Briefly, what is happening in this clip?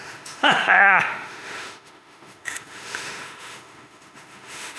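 Compressed-air blow gun blasting old, hardened grease out of a Monarch lathe's power compound.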